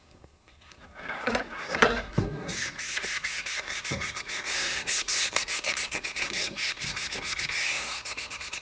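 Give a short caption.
Rough sandpaper rubbed by hand along the fin root edges of a fiberglass rocket body tube, in rapid back-and-forth strokes that roughen the surface so epoxy will grip.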